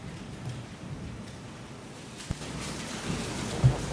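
Steady background hiss and room noise, with a single sharp click about two and a half seconds in and a short low thump just before the end.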